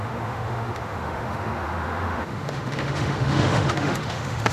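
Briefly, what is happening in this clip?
Steady low outdoor hum.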